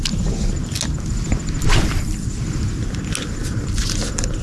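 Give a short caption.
Scattered knocks and clunks of fishing gear and a canoe paddle against the canoe hull, with a little water sloshing.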